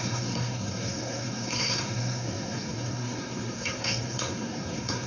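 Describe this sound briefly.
Sliced onions and green chilli sizzling in oil in an aluminium pressure cooker, with a steel spoon scraping and clinking against the pot at irregular intervals as they are stirred.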